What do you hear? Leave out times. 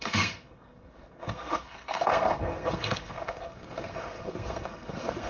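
Rustling and handling of school supplies taken from a backpack.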